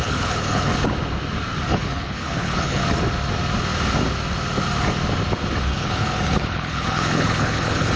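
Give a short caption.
Kawasaki VN2000's big V-twin engine running at a steady cruise, with wind rushing over the microphone.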